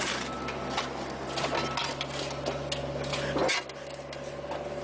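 Steel shovels scraping and striking gravelly soil in a run of sharp, irregular clicks and scrapes, over the steady low hum of a mini excavator's engine. The hum drops out suddenly a little past halfway.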